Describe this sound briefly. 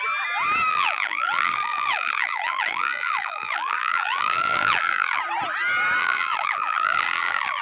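A group of children shouting and cheering together, many excited voices overlapping without a break.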